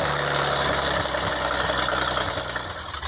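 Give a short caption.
Old truck engine running steadily.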